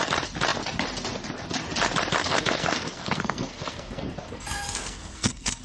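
Airsoft guns firing rapidly, a dense clatter of many shots a second, with BBs hitting the wooden barricades. Near the end come a few separate single shots.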